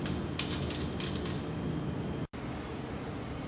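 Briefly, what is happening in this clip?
Small metal clicks of a screw-on circular cable connector being seated and tightened on its socket.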